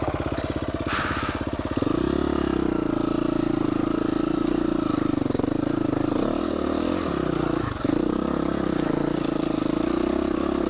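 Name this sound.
dirt bike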